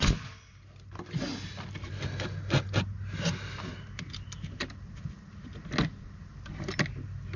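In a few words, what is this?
nailing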